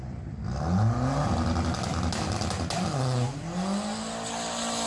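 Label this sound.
race car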